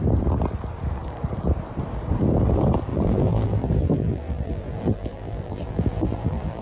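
Wind buffeting a phone's microphone outdoors: low rumbling gusts, the strongest about halfway through, with a few short knocks.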